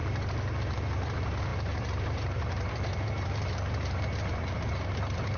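Heavy military vehicle engine idling steadily and loudly, a deep low-pitched drone with a broad noisy rush above it, cutting off just before the end.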